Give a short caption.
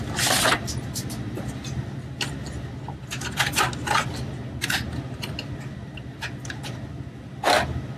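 Packaging of a new SIG Sauer P320 grip module being opened and handled.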